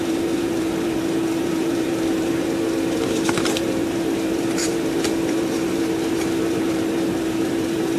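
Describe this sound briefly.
Steady motor hum from a wall-mounted electric fan running, one even tone that does not change.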